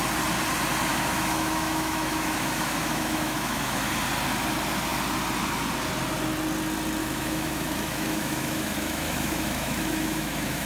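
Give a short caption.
Hurricane X3 stand-on leaf blower running steadily, its engine drone mixed with the rushing air from the blower fan as it blasts leaves.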